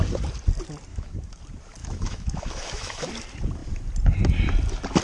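Wind rumbling on the microphone while a hooked red drum thrashes and splashes at the surface, with a burst of splashing near the end.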